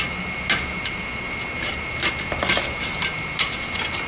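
Wire fan clips being unhooked from a CPU cooler's aluminium fin stack and 120 mm fan frame: a handful of sharp metallic clicks and snaps, the loudest about two-thirds of a second and three and a half seconds in.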